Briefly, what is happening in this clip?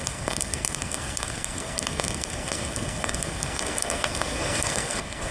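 Campfire crackling: a low steady hiss with irregular sharp pops and snaps.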